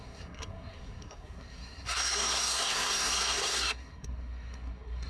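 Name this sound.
drill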